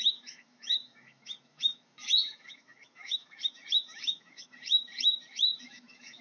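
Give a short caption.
Guinea pig squeaking.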